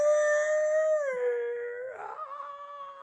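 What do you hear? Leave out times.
A dog howling.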